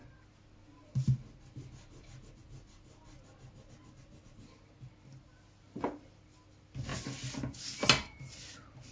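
Clear plastic set squares and a ruler handled on drawing paper: a dull thump about half a second in, a knock past the middle, then a couple of seconds of plastic sliding and rubbing over the paper with a sharp click near the end.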